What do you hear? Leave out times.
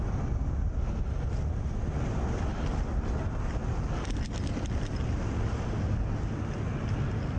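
Wind buffeting the microphone of a camera on a moving bicycle, a steady low rumble mixed with road noise from riding over snow and slush.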